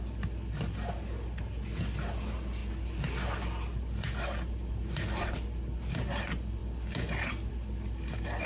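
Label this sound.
knife chopping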